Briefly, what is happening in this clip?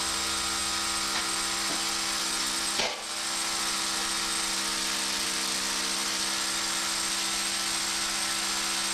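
Light clicks and taps of tools.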